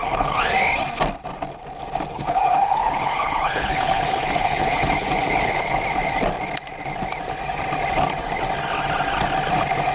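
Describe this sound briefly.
On-board sound of an RC truck's motor and drivetrain whining as it drives fast over grass and dirt.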